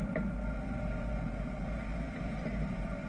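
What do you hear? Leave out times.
Airflow rushing past a Bautek Saphir hang glider in flight, heard as a steady wind rumble on the glider-mounted camera's microphone.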